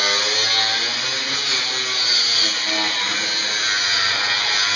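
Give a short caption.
Electric angle grinder cutting through rusted sheet-steel floor panel: a steady gritty grinding hiss over a motor whine whose pitch rises and falls as the wheel bites into the metal.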